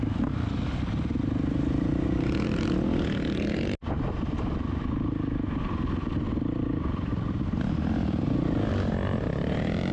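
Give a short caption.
KTM dirt bike engine running under load, revving up and down through gear changes as the bike rides along.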